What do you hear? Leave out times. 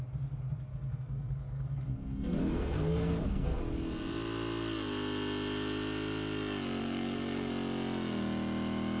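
Mustang V8 idling with a steady low exhaust note.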